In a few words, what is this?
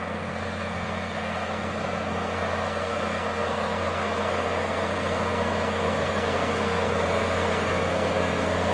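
tractor engine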